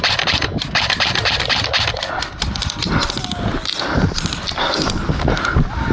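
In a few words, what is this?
footsteps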